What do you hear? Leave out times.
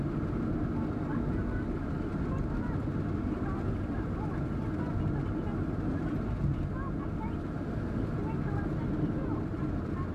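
Steady engine and tyre rumble of a car driving on an asphalt road, heard from inside the cabin, at an even level throughout.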